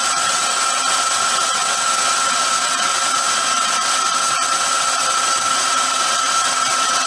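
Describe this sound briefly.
Vevor portable metal-cutting bandsaw running on its slowest speed, its blade cutting through 20 mm thick mild steel bar: a steady whine with a high-pitched tone over it.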